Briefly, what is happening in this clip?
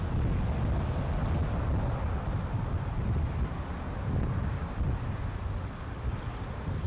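Tyre and wind noise from a car travelling at road speed, a steady low rumble that swells and eases.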